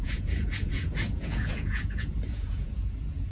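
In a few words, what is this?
paintbrush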